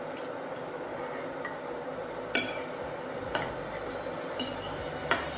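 A metal fork clinking against a ceramic plate while cutting into a slice of cherry pie: about five sharp clinks in the second half, the loudest near the end, over a faint steady background hiss.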